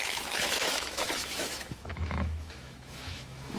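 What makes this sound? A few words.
paper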